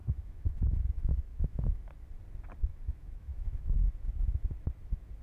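Fire burning in a metal container, crackling and popping irregularly over a low rumble with occasional dull thumps.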